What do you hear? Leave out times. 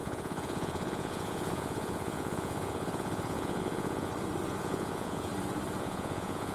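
Motorised wooden fishing boat's engine running steadily under way, with the rush of its bow wave.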